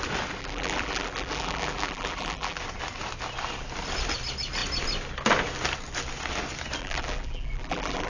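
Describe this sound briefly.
Lava rock poured from a bag into a plastic bucket.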